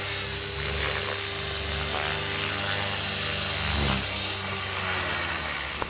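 Align T-Rex 450 Pro electric RC helicopter's brushless motor and rotor running with a steady multi-tone whine after touchdown, the pitch starting to fall near the end as the head speed drops and the rotor begins to spin down.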